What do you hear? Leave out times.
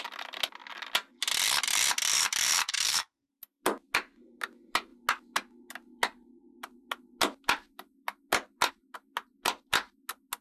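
Small neodymium magnetic balls clicking sharply together as blocks of them are snapped into place, many separate clicks in an uneven run.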